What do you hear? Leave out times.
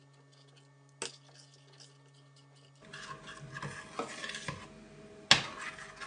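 Spoon stirring chopped chocolate into warm cream in a stainless steel saucepan, scraping the pan and knocking against its sides while the chocolate melts. Faint.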